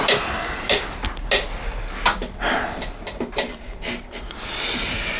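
A few light, sharp clicks and taps in a small quiet room, then a breathy exhale lasting about a second, around five seconds in.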